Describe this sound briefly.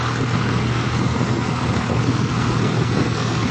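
New Holland 4710 tractor's diesel engine running steadily under load, pulling a rotavator on cage wheels through a flooded paddy field. The churning of mud and water by the rotavator and wheels runs under the engine's steady hum.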